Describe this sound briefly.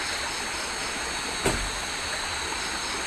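Night insects trilling steadily at a high pitch.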